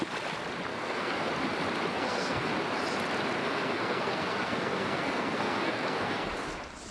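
Fast river water rushing over shallow gravel riffles, a steady loud rush that drops to a quieter level near the end.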